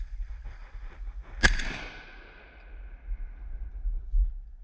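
A shotgun fired at ducks, one sharp blast about one and a half seconds in that echoes and fades over about a second; a second blast goes off at the very end.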